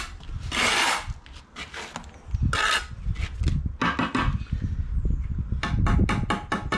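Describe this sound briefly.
Steel brick trowel scraping mortar along the top of a brick course, with quick runs of taps and clinks of the trowel against mortar and bricks.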